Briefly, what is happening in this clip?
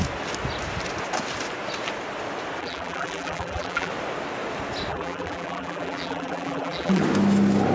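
Footsteps of a man and a dog on a concrete driveway, short scattered clicks of steps.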